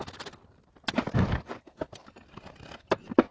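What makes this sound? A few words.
power saw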